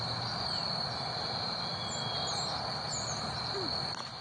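A pitched softball smacks once into a catcher's mitt near the end, a single sharp pop. Underneath, crickets trill steadily.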